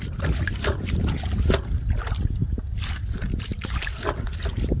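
Wind rumble on the microphone with scattered knocks and small splashes from a wire-caged tub of live catfish and climbing perch sitting in a little water.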